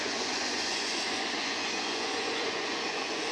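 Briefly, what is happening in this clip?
Double-stack intermodal container cars of a fast Union Pacific freight train rolling past, a loud, steady noise of steel wheels on rail.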